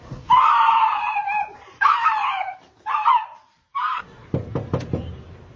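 A dog giving four high-pitched cries, the first drawn out for about a second and the others shorter, followed by a few soft thumps.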